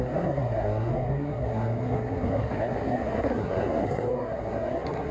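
Off-road SUV engine running as the vehicle ploughs through shallow, slushy water, with the steady rush of splashing water over the engine.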